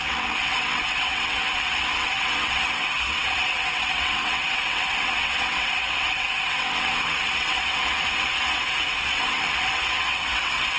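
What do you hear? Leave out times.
Kawasaki KX450F dirt bike's single-cylinder four-stroke engine, heard from the rider's own camera at speed. The engine note rises and falls with the throttle under a steady rush of wind noise.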